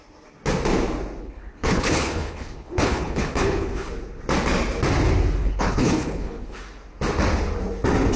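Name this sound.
punching bag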